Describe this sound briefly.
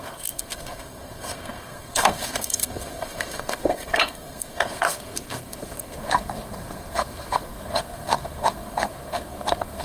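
Metal clicks and taps of a hand wrench working the bolts on the engine's timing belt cover.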